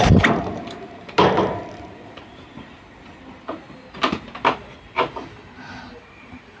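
Knocks and rattles from a wire birdcage as the common bulbul inside moves about and lands on its perch. A heavy thump with a short ring comes under half a second in, another knock about a second later, then three sharper clicks around four and a half seconds in.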